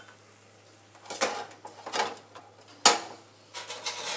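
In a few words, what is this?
kitchenware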